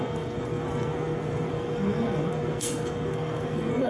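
Steady hum of a running fan with a faint constant tone, and one sharp click about three seconds in.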